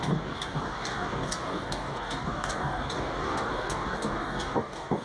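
Fast knife work cutting citrus fruit in half: a quick run of sharp clicks and knocks, a few a second, over a steady background rumble, with two louder thumps near the end.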